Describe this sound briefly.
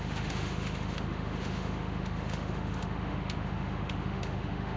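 A steady low mechanical hum with scattered light clicks and crackles over it.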